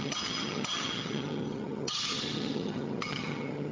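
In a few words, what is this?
power hammer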